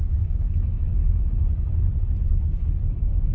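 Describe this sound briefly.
A steady low rumble with faint scattered ticks above it.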